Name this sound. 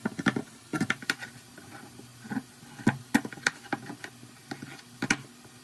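frying food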